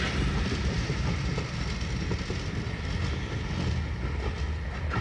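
A train of passenger coaches rolling away, wheels giving a few sharp clicks over rail joints, over the low rumble of the Class 37 diesel locomotive hauling them, fading as the train draws off.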